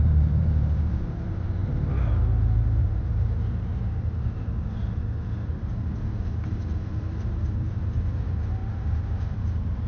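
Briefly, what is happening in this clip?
Bus engine and road rumble heard while riding.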